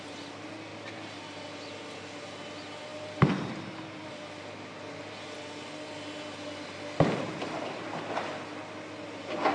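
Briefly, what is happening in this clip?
Tracked excavators' diesel engines running steadily under load while they break up a concrete canopy.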